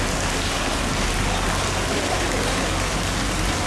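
Steady hiss of falling or running water, even and unbroken.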